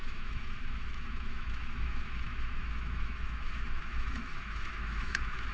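Wind rumbling on a GoPro's microphone while riding a bicycle, over a steady hiss of tyres and street noise; two sharp clicks come about half a second apart near the end.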